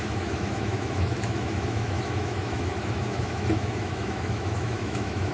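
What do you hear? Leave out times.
Sauce of oyster sauce, soy sauce, sugar and water sizzling in a hot frying pan with pork and vegetables on a gas burner.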